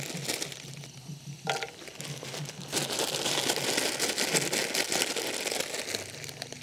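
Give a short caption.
Hot oil with cumin and mustard seeds sizzling and crackling in a non-stick frying pan as dried urad dal and pumpkin dumplings (badi) are dropped in by hand. The sizzle eases a little.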